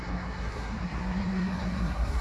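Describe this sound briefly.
Steady city road traffic: cars passing in a continuous stream.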